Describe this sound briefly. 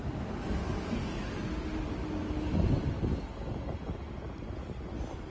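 Hong Kong double-decker electric tram pulling away.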